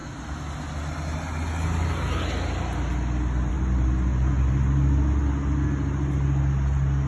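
A motor vehicle engine running steadily, its low hum growing louder over the first few seconds and then holding.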